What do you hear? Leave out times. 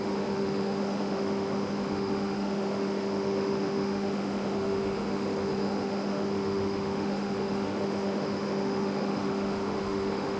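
Steady low electrical hum, even and unchanging, with a faint high whine above it.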